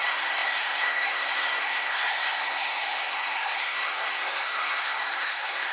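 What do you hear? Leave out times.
Handheld hair dryer running, a steady rush of blown air with a thin whine from its motor.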